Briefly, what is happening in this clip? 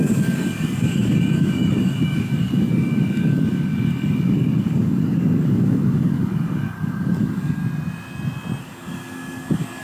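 Electric motor and propeller of a Parkzone F4U-1A Corsair RC park flyer whining in flight, the pitch sliding up and down as it passes and changes throttle.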